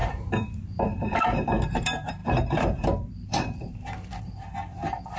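Scattered metallic clinks and taps as a brake caliper is slid over a new brake rotor and set into position by hand, the sharpest clink about one and a half seconds in.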